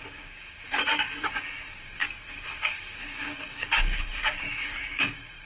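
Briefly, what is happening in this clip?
Steel spoon stirring a thick ghee-and-jaggery kadha in a metal pan, scraping and clinking against the pan at irregular moments.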